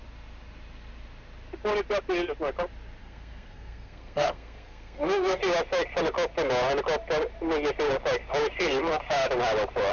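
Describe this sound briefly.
A loud, distorted voice in repeated bursts with no clear words.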